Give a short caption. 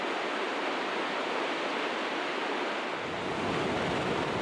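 Steady wash of ocean surf breaking on a sandy beach.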